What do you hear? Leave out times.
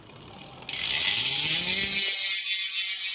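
Very loud aluminium rear freehub of a Sava X9.9 road bike buzzing as the rear wheel is spun by hand and coasts, its pawls ratcheting too fast to hear singly.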